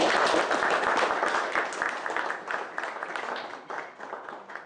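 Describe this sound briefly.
A roomful of people applauding.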